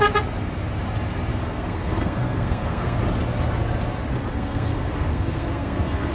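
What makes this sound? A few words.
bus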